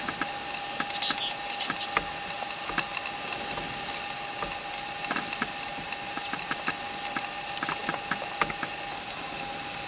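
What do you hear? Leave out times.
Outdoor bush ambience: irregular soft clicks and crackles, scattered faint high chirps and a steady tone underneath.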